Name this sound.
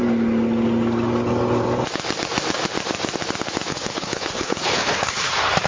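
gunfire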